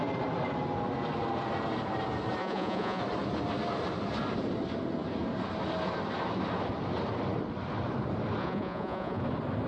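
Jet noise from a Boeing 787-9 Dreamliner's two GEnx-1B turbofans at climb power as it passes overhead after takeoff. It is a loud, steady roar of engine noise with a thin whine that slowly falls in pitch as the plane moves away.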